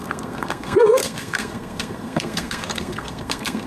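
Scattered small crinkles and clicks of plastic wrappers on Snickers and Mars ice cream bars being handled and eaten. A brief rising hum from one of the eaters about half a second in is the loudest sound.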